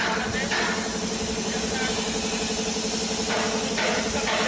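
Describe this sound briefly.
Workshop machinery noise: a steady motor hum with irregular metal knocks and clicks over it.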